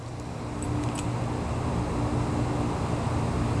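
A low, steady engine hum from a motor vehicle, growing a little louder, with two faint clicks about a second in.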